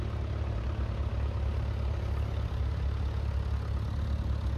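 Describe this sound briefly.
Massey Ferguson 65 tractor engine running steadily while pulling a plough through stubble.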